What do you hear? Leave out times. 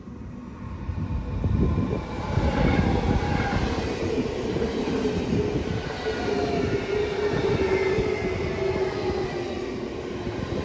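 Train slowing down.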